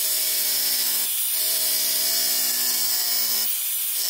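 A small WEN 1/2 x 18 inch belt file sander running with an 80-grit belt, grinding down the corner of a framing nailer magazine. Its motor gives a steady hum that dips briefly about a second in and again near the end.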